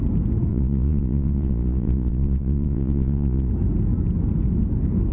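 Steady low rumble of cabin noise inside a Boeing 737 climbing out after takeoff: the jet engines and rushing air, even and unbroken.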